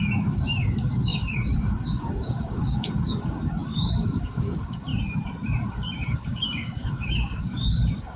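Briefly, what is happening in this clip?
Several songbirds singing and chirping together in a dense run of short warbled phrases and chirps.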